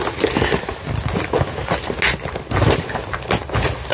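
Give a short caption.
Package being unwrapped by hand: irregular rustling, crinkling and tearing of packing material.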